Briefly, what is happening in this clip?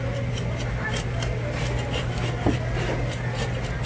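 Knife or shears working on a raw sea bass on a cutting board: many quick, irregular scraping clicks over a steady low hum.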